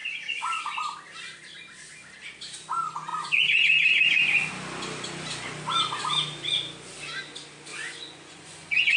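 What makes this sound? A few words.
dove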